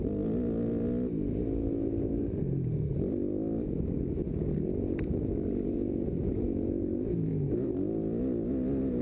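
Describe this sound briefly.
Motocross bike engine revving up and down, rising and falling in pitch as the bike is ridden over a dirt track.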